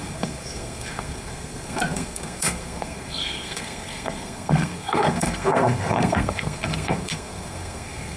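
Metal rod and wire hooks being handled over a plastic tub, clinking and knocking against the tub's rim. A sharp click comes between one and a half and two and a half seconds in, then a run of light knocks and clicks a couple of seconds later.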